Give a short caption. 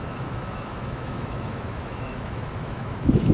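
Night insects chirring steadily in a high-pitched, continuous band.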